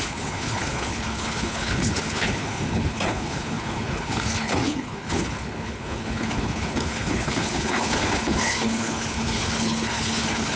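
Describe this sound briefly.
McNeilus rear-loader garbage truck running its hydraulic packer: the engine holds a steady raised hum as the blade sweeps and compacts recyclables in the hopper, with rattles and knocks from the load.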